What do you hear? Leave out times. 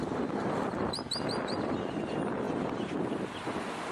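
Roadside ambience with traffic noise and a few short bird chirps.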